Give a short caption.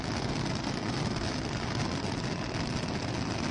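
Fireworks finale barrage: many shells bursting in quick succession, their bangs and crackle merging into one continuous loud rumble.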